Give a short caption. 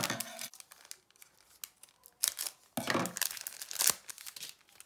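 Plastic packaging crinkling and tearing as it is handled and opened by hand, in irregular bursts, with occasional small clicks and knocks of glass jars and metal screw lids.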